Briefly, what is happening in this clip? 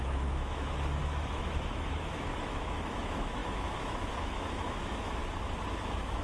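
Steady rumble of road traffic, cars and trucks passing.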